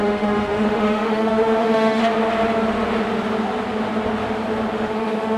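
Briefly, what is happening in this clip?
A pack of Honda Civic race cars running on the circuit.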